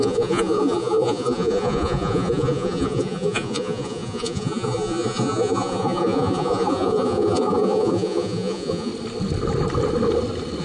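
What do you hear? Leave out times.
Muffled underwater sound of scuba diving: a steady low rush of water.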